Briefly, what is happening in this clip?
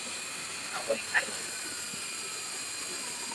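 A faint siren wailing.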